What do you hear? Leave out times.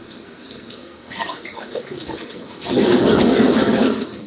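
Water in a bathtub: a faint steady hiss.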